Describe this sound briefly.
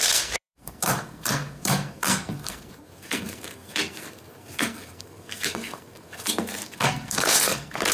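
Hands pressing and kneading slime: a fast, irregular run of sticky clicks, pops and crackles.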